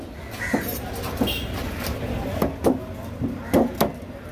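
Heavy broad-bladed knife chopping queen triggerfish flesh on a thick wooden block: about seven sharp, unevenly spaced chops over a steady low background rumble.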